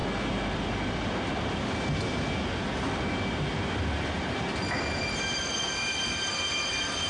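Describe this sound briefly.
Gypsum board PVC laminating machine running.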